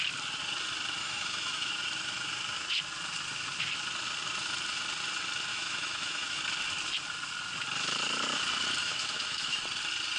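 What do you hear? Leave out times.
Dirt bike engine on the move, running at moderate revs.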